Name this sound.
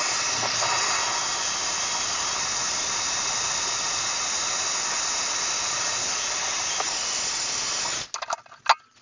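heat gun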